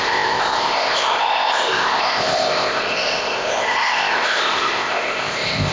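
Echoing gymnasium hubbub: many overlapping voices talking, with basketballs bouncing on the hardwood court.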